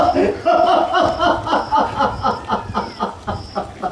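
A person laughing: a quick run of short ha-ha pulses that trails off and grows fainter toward the end.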